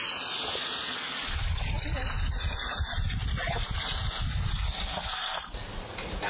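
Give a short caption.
Kitchen tap running, a steady rush of water as hollowed-out jalapeño peppers are rinsed.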